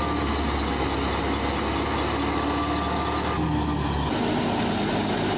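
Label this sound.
model thresher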